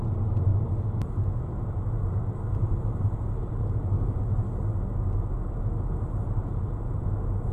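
Steady low rumble of road and engine noise heard inside a car's cabin while it drives at highway speed.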